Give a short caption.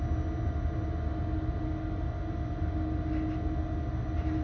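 Cab of a Bombardier Traxx BR 186 electric locomotive on the move: a steady low rumble of the train running on the track, with steady humming tones.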